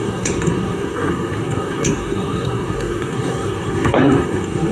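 Metal fork clicking lightly against a ceramic plate twice, over a faint steady hum. About four seconds in comes one short, louder squeak that falls in pitch.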